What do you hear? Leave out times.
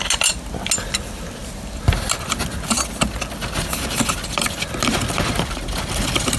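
Irregular light clicks, clinks and small knocks of a Mk7 Ford Transit EGR valve's housing being worked at and pried apart with a screwdriver, with a few sharper clicks scattered through.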